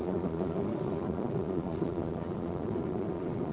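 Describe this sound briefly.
Steady rumble and hum of a moving passenger train heard from inside the carriage.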